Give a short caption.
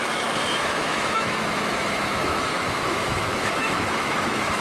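Locomotive-hauled passenger train approaching along the track, a steady rumble with a faint continuous low hum.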